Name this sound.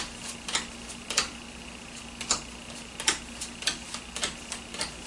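playing cards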